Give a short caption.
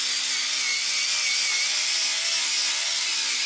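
Small electric angle grinder with a sanding disc running under load, grinding paint and body filler back off a rusty steel sill. Its motor whine wavers steadily as the disc is pressed on.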